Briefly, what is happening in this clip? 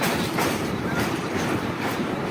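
Indian Railways ICF passenger coach running along the line: a steady loud rumble and rush of air, with the wheels clacking over rail joints every so often.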